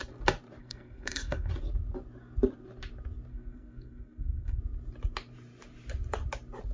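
Cardboard webcam box being handled and opened: scattered sharp clicks and ticks, a short rustle about a second in, and low handling bumps.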